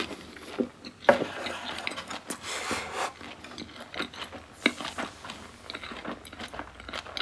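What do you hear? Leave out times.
Close-miked eating sounds from beef tartare and sea urchin nigiri. First come scattered small clicks and handling noises as lemon is squeezed over the sushi.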